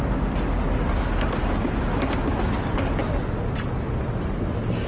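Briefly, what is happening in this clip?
City street traffic: a steady low rumble of passing vehicles.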